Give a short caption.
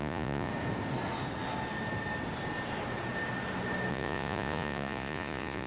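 Jet airliner's engines at high thrust during takeoff.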